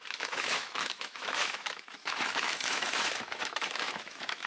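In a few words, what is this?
paper mailer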